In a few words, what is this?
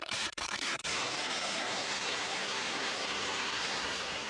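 tape static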